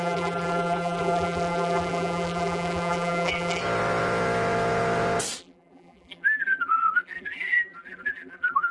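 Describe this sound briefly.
A steady electric machine runs with a hum of several fixed tones.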